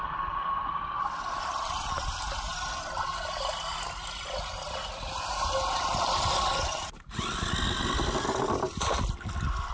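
Remote-control amphibious toy car's electric motor whining steadily as its paddle-tread wheels churn and splash through pond water, with a brief break about seven seconds in.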